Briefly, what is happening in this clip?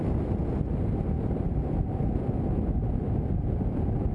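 Motorcycle cruising at a steady speed. The engine's drone blends into a loud, even rush of wind and road noise on an action camera's microphone.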